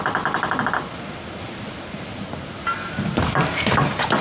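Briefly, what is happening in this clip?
Table tennis ball.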